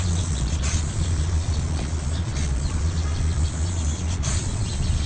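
Aerosol spray-paint can hissing as white paint is sprayed over a tabletop. The hiss cuts out briefly twice, about half a second in and again past the middle, between passes.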